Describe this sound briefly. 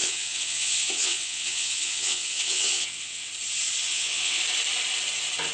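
Sliced onions frying in hot mustard oil in a metal karai.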